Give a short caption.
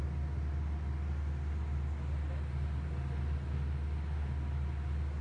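Motorboat engine running steadily while the boat is underway, a constant low hum with no change in pitch.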